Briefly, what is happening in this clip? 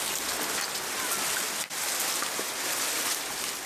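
Metal keys jingling and a door lock clicking as a front door is unlocked and opened.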